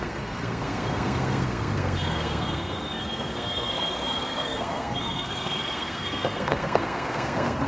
Loud city ambient 01
ambience, Budapest, car, cars, city, field-recording, horn, noise, street, traffic